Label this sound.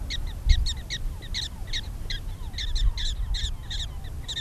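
prairie dog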